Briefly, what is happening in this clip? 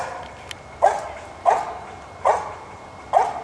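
Squirrel dog barking at the tree.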